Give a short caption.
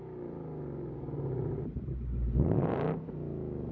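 Ford Mustang Mach 1's 5.0-litre V8 idling and being revved repeatedly through its factory exhaust with a Corsa double X-pipe fitted, each rev a quick rise and fall in pitch, about seven in all.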